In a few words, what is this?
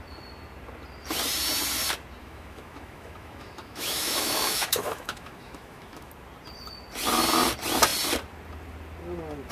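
power drill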